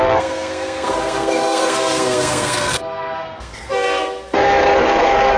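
Several different multi-note locomotive air horns sounding one after another, each cut off abruptly as the next begins, with the low rumble of passing diesel locomotives underneath in the second half.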